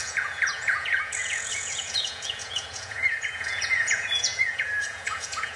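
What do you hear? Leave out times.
Several birds chirping and trilling in quick repeated series, over a steady low hum.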